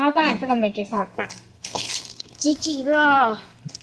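Crinkling of a thin clear plastic bag as a squishy toy is pulled out of it, loudest about halfway through. A girl's voice is heard in short unworded bits before and after it.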